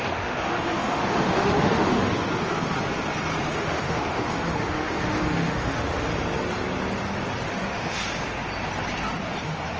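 Heavy diesel trucks running and rolling slowly past, their engine pitch rising and falling as they pull through. A short hiss comes a little under eight and a half seconds in.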